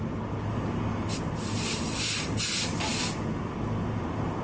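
Short bursts of hissing air, four or five in a row over about two seconds starting about one and a half seconds in, as a water-filled watch pressure-test chamber is pumped up to simulate a deeper dive.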